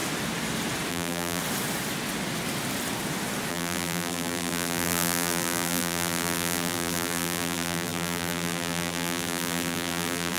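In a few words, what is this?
wind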